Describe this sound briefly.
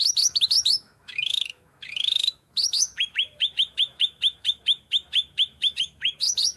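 Cucak ranting leafbird giving its fighting call.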